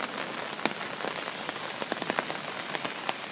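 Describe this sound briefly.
Steady rain: an even hiss with scattered sharp taps of drops landing close by.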